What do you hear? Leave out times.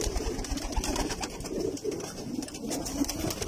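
A flock of domestic pigeons, Iraqi reds among them, cooing together in overlapping low coos.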